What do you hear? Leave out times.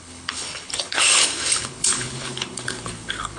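Mouth sounds of people sucking on Warheads sour candies: scattered wet clicks and smacks of the candy against teeth and tongue.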